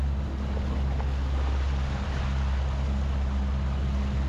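Suzuki outboard motor running steadily with the boat under way, a constant low drone, over the rush of the wake and wind on the microphone.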